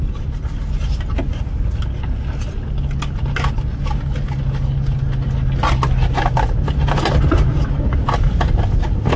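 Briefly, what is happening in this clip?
Light clicks and scrapes of a fork picking at salad in a clear plastic bowl, with chewing, over a low steady hum in a car cabin.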